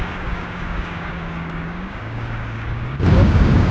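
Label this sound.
car engine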